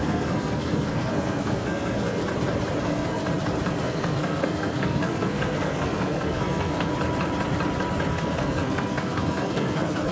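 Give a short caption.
F.L. Smithe RA/WA envelope folding machine running: a steady, rapid mechanical clatter with a low hum underneath.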